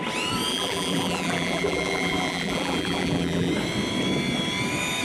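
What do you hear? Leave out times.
Electric fishing reel's motor whining as it winds in line under load on a bent rod.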